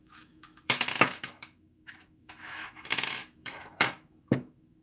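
Small metal screws from a valve bonnet dropped onto a wooden tabletop, and a hand bit driver set down: sharp metallic clicks and clatters, a cluster about a second in and two single ones near the end, with a brief rustle of handling in between.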